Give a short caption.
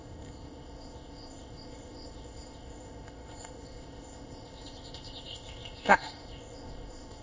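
Kitchen knife chopping through button mushrooms onto a wooden cutting board.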